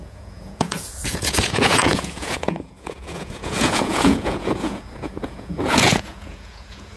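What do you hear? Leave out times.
Several short bursts of rustling and scraping.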